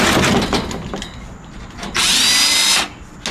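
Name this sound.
cordless drill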